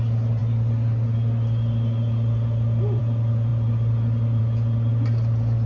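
A steady low hum, loud and unchanging throughout, with a few faint clicks on top.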